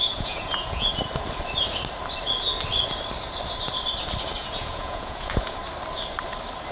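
Footsteps on a dirt forest path, heard as scattered knocks, while small birds chirp and twitter, most busily in the first half.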